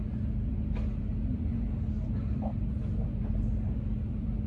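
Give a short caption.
Steady low background hum.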